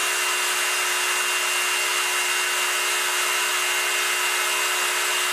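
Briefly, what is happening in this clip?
Proxxon MF 70 mini milling machine, converted to CNC, running its spindle with a steady whine while a small cutter mills aluminium plate.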